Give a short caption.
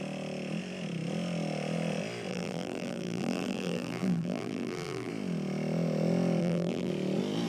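Kawasaki KX250F four-stroke single-cylinder dirt bike engine under load climbing a steep rocky trail, revved up and down again and again.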